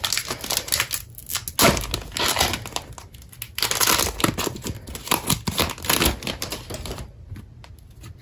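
Foil trading-card pack being torn open and crinkled by hand: dense crackling with one sharp, loud crackle about one and a half seconds in. The crinkling stops about a second before the end.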